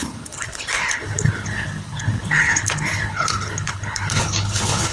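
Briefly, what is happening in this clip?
A flock of house crows calling as they feed, many short caws overlapping throughout.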